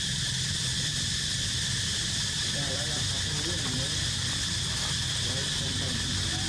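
Steady chorus of insects, a constant high-pitched buzzing drone, over a low background rumble.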